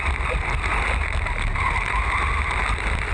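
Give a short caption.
Racing Allis-Chalmers lawn tractor's engine running hard and steadily at close range, heard from its own hood during a dirt-track race.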